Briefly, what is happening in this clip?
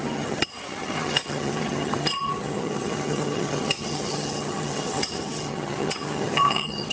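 Loose steel rods and a tractor top link's steel tube knocking and clinking together as the link is assembled, about six sharp metallic clinks spread out, two of them ringing briefly, over a steady background noise.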